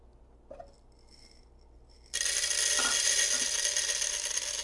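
Whole coffee beans poured into an espresso grinder's hopper: a dense rattle that starts a couple of seconds in, lasts about three seconds and tapers off at the end.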